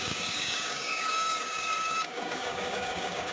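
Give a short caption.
Band saw running and cutting through a thick block of wood along a curve: a steady machine whine with a high note that comes and goes as the blade works through the cut.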